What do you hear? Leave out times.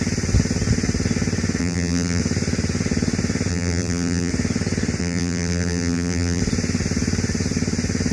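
Steady low mechanical hum, like an engine running.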